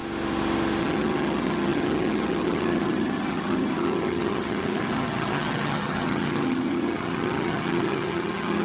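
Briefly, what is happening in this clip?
Chevrolet Camaro's LS1 V8 running loudly under load on a chassis dyno during a baseline power run.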